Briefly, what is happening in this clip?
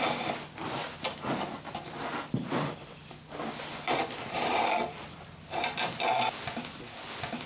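Straw rustling and a toppled wooden chair scraping as someone tied to it with rope struggles, in irregular bursts of scuffling.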